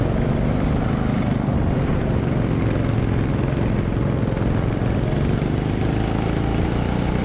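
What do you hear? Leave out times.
Go-kart engine heard from the driver's seat, running hard around the track.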